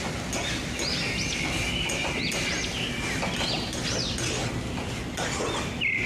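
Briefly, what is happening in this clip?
Birds chirping in repeated short bursts while a plastic spatula stirs vegetables in a kadhai, giving scattered clicks and clacks against the pan.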